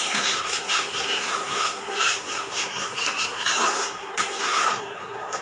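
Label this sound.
spatula stirring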